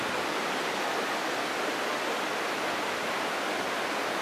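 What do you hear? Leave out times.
Small waterfall cascading over boulders into a rocky river pool: a steady, even rush of falling water.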